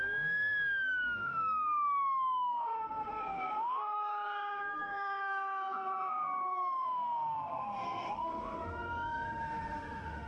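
Fire engine siren wailing, its pitch sweeping slowly up and down about every four to five seconds. About two seconds in, a second, steadier siren tone joins it and slowly drops in pitch.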